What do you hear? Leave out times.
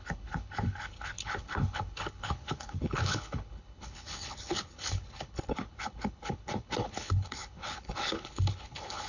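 Sponge dauber dabbing and rubbing ink onto the edges of embossed cardstock.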